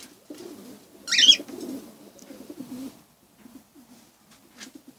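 Low, repeated cooing from aviary birds throughout, with one short, loud, high-pitched cockatiel call about a second in.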